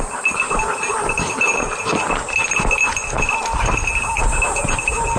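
Footsteps crunching on a dirt track strewn with gravel and dry twigs, uneven and roughly one or two a second, with insects chirping in a steady pulsing trill.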